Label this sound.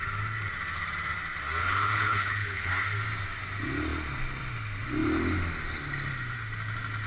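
ATV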